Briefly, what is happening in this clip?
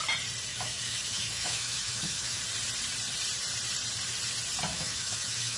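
Raw ground beef sizzling in a stainless steel frying pan while it is stirred with a wooden spatula: a steady frying hiss with a few sharp knocks of the spatula against the pan.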